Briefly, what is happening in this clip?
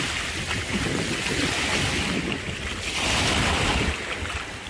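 Strong wind buffeting the microphone over small waves washing in the shallows.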